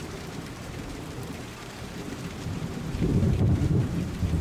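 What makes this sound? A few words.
rain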